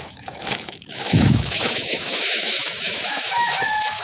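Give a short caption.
A thin plastic bag crinkling and rustling as it is handled, in uneven bursts with short pauses. A few faint, short, falling high calls sound under it.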